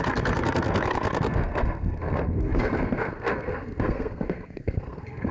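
Paintball marker firing in a rapid, even stream of about a dozen shots a second, heard from a camera mounted on the marker's barrel; the stream stops about one and a half seconds in. After that come scattered, quieter single shots.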